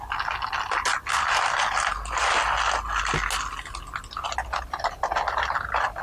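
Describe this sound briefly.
Compressed raw pu-erh tea cake (sheng puer bing) being handled close up: irregular dry crackling and rustling of the pressed leaves.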